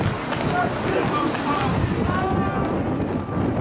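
Wind buffeting the microphone in a steady low rumble, with several short shouted calls from voices on the pitch over it.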